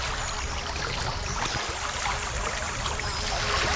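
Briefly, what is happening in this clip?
Creek water trickling steadily under a low rumble.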